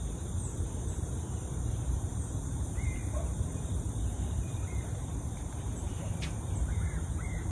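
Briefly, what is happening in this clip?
Outdoor ambience: a few faint, short bird chirps scattered over a steady low rumble.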